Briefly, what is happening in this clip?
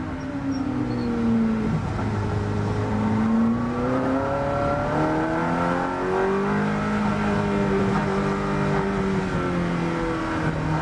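Ferrari 430 GT3 V8 engine heard from inside the cockpit at racing speed, its pitch rising and falling as the car slows for corners and accelerates out of them.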